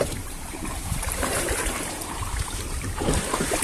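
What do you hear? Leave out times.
Water sloshing against the hull of a small open boat moving along a river, with wind buffeting the microphone and a few light knocks.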